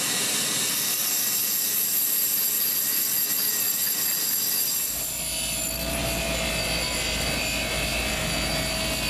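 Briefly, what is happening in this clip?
Enamel being polished by machine: a flexible-shaft rotary tool grinds over the cloisonné surface, and later a bench polishing wheel runs against the vessel, with a steady motor hum under the rubbing. The sound changes abruptly several times.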